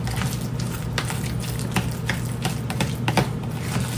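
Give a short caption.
Metal spoon mashing and stirring avocado into creamy guacamole in a plastic container: wet squishing with irregular clicks of the spoon against the plastic, over a steady low hum.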